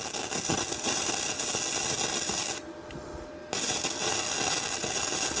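Flux-core wire-feed welding arc from a Yeswelder DP200 crackling and sputtering steadily. The arc breaks off for about a second near the middle, then strikes again and runs on.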